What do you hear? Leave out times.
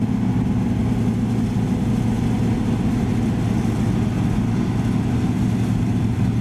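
John Deere 9860 STS combine running under load while harvesting soybeans: a steady diesel drone mixed with the rush of the threshing machinery and the chaff spreader. The level dips briefly a few times.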